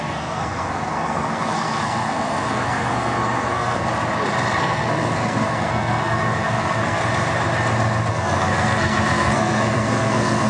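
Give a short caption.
Approaching diesel locomotives: the GEVO V16 engines of two GE ES44AC units leading a loaded coal train, a steady drone that grows louder as the train nears.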